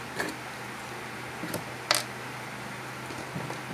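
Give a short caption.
Screwdriver prying a plastic spring-clip speaker terminal cup out of a speaker baffle board.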